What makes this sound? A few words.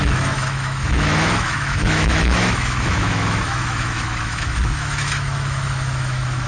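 car engine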